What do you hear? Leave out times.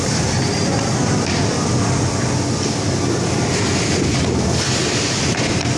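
Semi-automatic box-making production line running.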